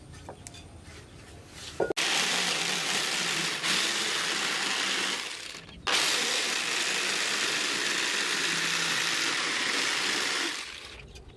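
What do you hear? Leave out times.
Electric jigsaw cutting a wooden board, in three runs of steady saw noise that each stop sharply.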